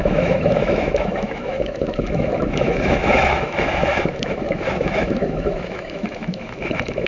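Underwater sound picked up by a camera: the gurgling and bubbling of a scuba diver's breathing, with scattered sharp clicks. The sound cuts off suddenly near the end.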